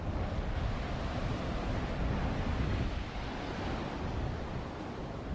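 Surf from a rough sea washing and breaking over shoreline rocks, a steady rushing noise, with wind buffeting the microphone.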